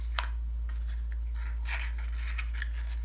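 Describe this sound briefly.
Hands handling a white cardstock box and pushing its inner flap in.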